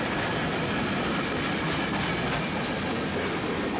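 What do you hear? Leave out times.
A freight train passing at close range: the steady noise of steel wheels rolling on the rail, with faint ticks as gondola and covered hopper cars go by.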